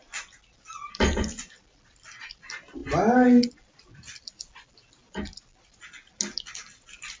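A short wordless voice sound, rising in pitch, about two and a half seconds in, among scattered soft rustles and clicks.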